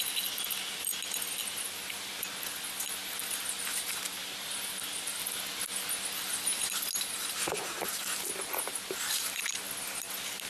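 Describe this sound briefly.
Multi-tool can opener cutting through the wall of a tin can: many quick metallic clicks and scrapes as the blade is worked along the tin, sped up.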